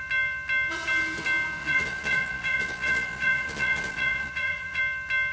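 Railroad crossing warning bell ringing rapidly, about two and a half strikes a second, with a train running past in a low rumble from about half a second in. It cuts off suddenly at the end.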